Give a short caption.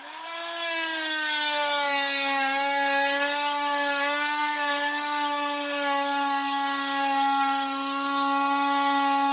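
Dremel Trio rotary tool's motor whining as its bit cuts through a wooden board.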